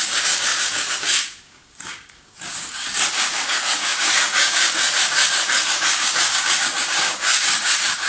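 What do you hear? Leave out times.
Coarse 60-grit sandpaper rubbed by hand, in quick back-and-forth strokes, along the curved edge of a thin board template to round it and take out flat spots.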